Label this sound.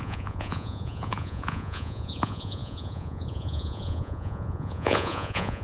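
tennis racket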